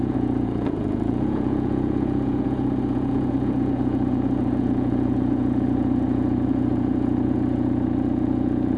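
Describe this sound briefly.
A vehicle's engine running steadily while driving along the road.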